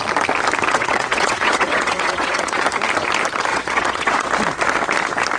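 A crowd applauding, many people clapping hands at a steady level.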